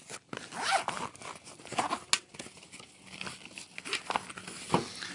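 Handling of a soft fabric accessory case as charging cables and papers are pulled out of it: irregular rustling and crinkling with scattered small clicks and taps.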